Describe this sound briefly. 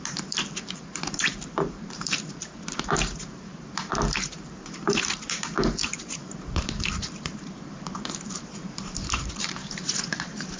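Clear, glossy slime being kneaded and stretched by hand, giving irregular sticky clicks and pops.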